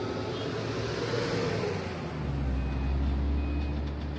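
City street traffic: a vehicle engine rising then falling in pitch as it passes, then a heavy vehicle's deep engine rumble from about halfway, with a reversing alarm beeping a little more than once a second.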